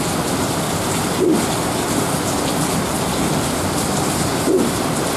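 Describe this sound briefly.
Steady rain falling, with fine ticks of drops.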